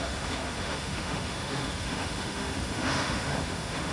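Steam locomotive rolling slowly with a steady rumble, with two bursts of steam hissing, one near the start and one about three seconds in.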